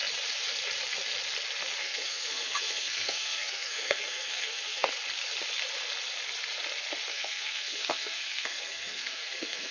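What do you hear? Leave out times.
Meat patties sizzling in hot fat in an aluminium camp pan, a steady hiss with scattered small pops and crackles.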